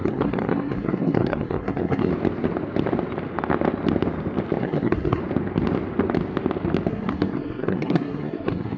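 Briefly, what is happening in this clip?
Many fireworks going off at once: aerial shells and firecrackers making a dense, unbroken mass of bangs and crackles with no pause.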